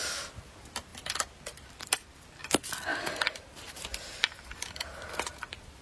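Icicles clinking and tapping against each other as they are handled: a scattering of sharp, irregular clicks, with brief rustling swishes of handling between them.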